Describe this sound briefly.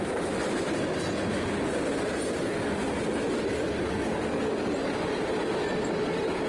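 Tank cars and covered hoppers of a freight train rolling past close by: steady, loud noise of steel wheels running on the rails.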